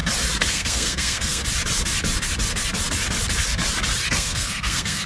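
A plastic car headlight lens being sanded by hand with 800-grit wet sandpaper, in rapid, even back-and-forth strokes: the first, coarse step of taking off the dull, rough weathered surface of the lens.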